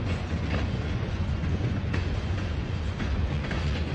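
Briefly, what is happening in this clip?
Freight train of covered hopper cars rolling steadily past, with a continuous rumble and light clicking of the wheels on the rails.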